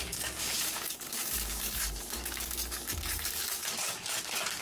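Shiny purple foil wrapping crinkling and rustling in the hands as a small toy is unwrapped, in irregular crackles.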